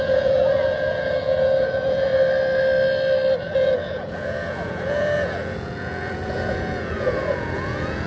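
Horns of small parade cars honking: one long honk held for nearly four seconds, then short honks. About six and a half seconds in, a siren-like wail falls and rises.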